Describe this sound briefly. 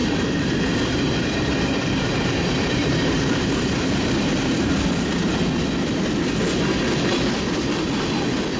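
Freight cars of a long mixed train rolling past close by: a steady rumble of steel wheels on the rails as covered hoppers, refrigerator boxcars, tank cars and autoracks go by.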